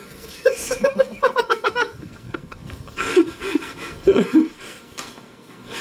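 A person laughing: a quick run of about eight 'ha' pulses about a second in, then two shorter chuckles a couple of seconds later.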